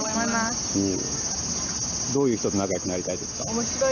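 A steady, high-pitched insect chorus, with short bits of a woman's speech in Japanese heard over it.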